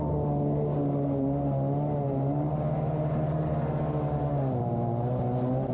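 Dirt bike engine running under steady throttle while riding. Its pitch holds level, then dips and climbs back about four and a half seconds in as the throttle is eased off and opened again.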